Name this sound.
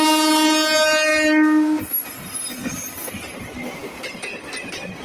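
train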